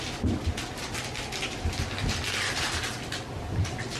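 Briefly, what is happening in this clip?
French Bulldog puppies playing with plush toys on a fleece blanket: soft rustling and scuffling of paws and fabric.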